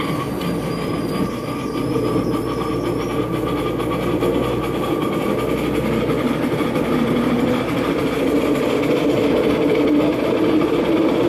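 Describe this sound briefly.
Coal-fired live-steam miniature locomotive getting under way.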